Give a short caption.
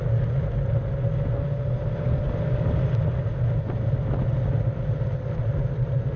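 Onewheel electric skateboard riding over asphalt: its hub motor whines, and the pitch drifts slowly up and down with speed. Under the whine is a steady low rumble of the tyre rolling on rough pavement.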